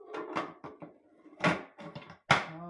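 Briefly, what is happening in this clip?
Hard plastic parts of a food processor's chopper bowl clattering and clicking as the lid with its feed tube is fitted onto the clear bowl and the bowl is handled, with a few sharp clicks standing out.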